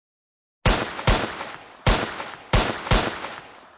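Five gunshots, sharp and loud, each trailing off in a fading echo, in an uneven rhythm: two close together about a second in, then three more over the next two seconds.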